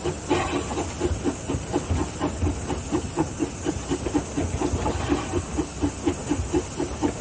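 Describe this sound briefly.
Mason Machine Works 0-6-4T Mason Bogie steam locomotive running, heard from its cab: a steady hiss of steam over a fast, even beat from the moving engine, with occasional sharp clanks.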